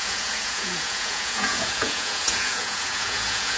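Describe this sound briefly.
Shrimp frying in hot oil in a wok, sizzling steadily, while a spatula stirs them and scoops them out. A few sharp clicks of the spatula against the wok.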